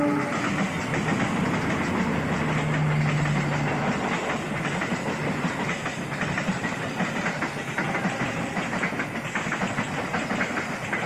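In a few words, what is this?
train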